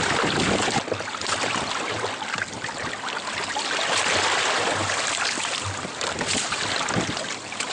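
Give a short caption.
Water sloshing against a kayak's hull on a choppy sea, with wind buffeting the microphone and a few short clicks.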